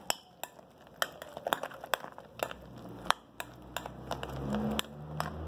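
A utensil clicking and scraping against a glass bowl while pineapple filling is folded into whipped cream, making many sharp, irregular clicks.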